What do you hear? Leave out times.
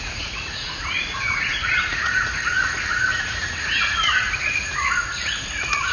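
Wild birds chirping and chattering.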